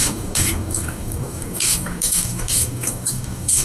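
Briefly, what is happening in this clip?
Small metal spoons clinking and scraping against ceramic plates, many sharp irregular clicks as two people scoop a dry, loose snack mix.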